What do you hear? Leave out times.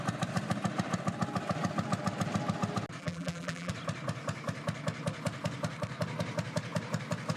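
1937 Lanz Bulldog Model N tractor's single-cylinder two-stroke hot-bulb engine running as the tractor drives along, with a rapid, even beat of exhaust pulses.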